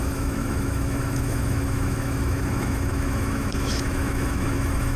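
Steady low background hum and hiss, with one faint click about three and a half seconds in.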